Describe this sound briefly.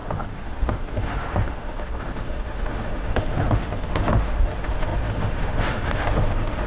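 Thick coconut-based curry bubbling and popping in a pan as it cooks down uncovered, with many small pops and a wooden spatula scraping through it.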